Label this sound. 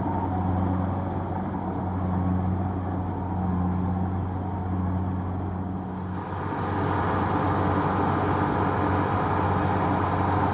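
combine harvester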